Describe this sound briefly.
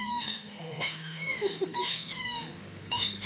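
A dog howling.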